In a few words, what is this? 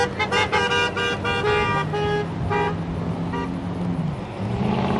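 car horn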